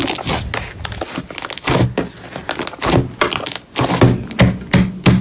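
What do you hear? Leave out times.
Hands squeezing, pressing and stretching slime, a stream of sticky crackles and pops.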